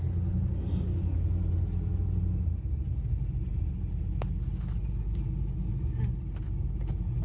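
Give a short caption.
Ford Mustang's engine idling, heard from inside the cabin, a steady low rumble.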